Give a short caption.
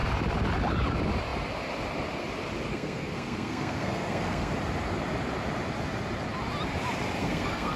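Surf washing onto a sandy beach as a steady rush, with wind buffeting the microphone in low gusts.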